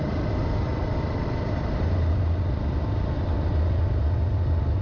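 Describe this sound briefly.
BMW G650 Xcountry motorcycle's single-cylinder engine running under way over a steady rushing noise.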